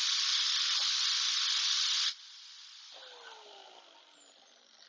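Grinder sharpening the tip of a steel scriber made from a ground-down Torx bit: a loud grinding hiss that stops abruptly a little over two seconds in, then the motor winding down with a slowly falling whine.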